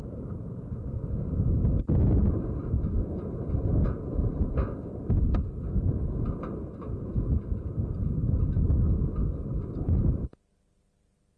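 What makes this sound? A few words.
rumble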